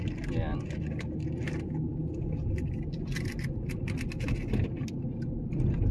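Car interior noise while driving: a steady low rumble of engine and tyres on the road, with frequent light clicks and rattles throughout.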